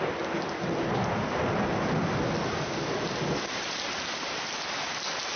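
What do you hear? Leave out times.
Thunder from nearby lightning rolling in long rumbles over heavy rain. The rumbles swell and fade several times.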